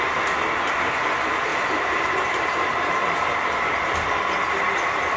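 Model freight trains running on a layout's track: a steady rolling rumble of small wheels on rails with a steady electric motor whine over it.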